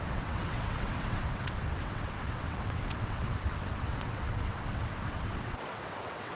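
Small fire of dry pine-needle tinder burning, with a few sharp crackles over a steady hiss. A low rumble under it stops abruptly about five and a half seconds in.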